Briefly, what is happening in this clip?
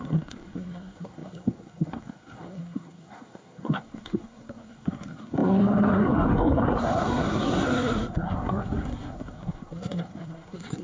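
Underwater breathing on scuba.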